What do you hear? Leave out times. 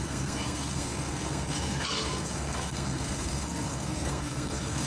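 Beef steaks sizzling on a flat steel teppanyaki griddle, a steady frying hiss. A few sharp metal clinks come from the chef's knife and fork on the hot plate.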